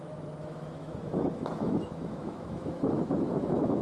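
Wind buffeting an outdoor microphone in irregular gusts from about a second in, loudest near the end, over a steady low hum. There is one sharp click partway through.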